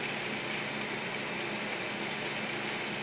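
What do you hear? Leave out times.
Steak sizzling in butter in a nonstick skillet on an electric stove, a steady even hiss over a low steady hum.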